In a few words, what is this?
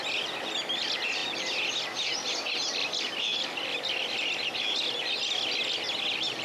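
birds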